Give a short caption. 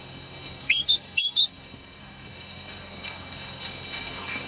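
Herding whistle commands to a working dog.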